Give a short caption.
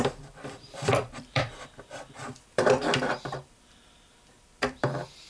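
A clamp knocking and scraping against the body of a Martin D-28 acoustic guitar as it is worked in through the soundhole and fitted onto the bridge: a series of irregular knocks and clicks.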